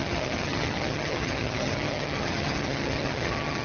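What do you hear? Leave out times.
Steady rushing of a tall waterfall, its falling water making an even, unbroken roar.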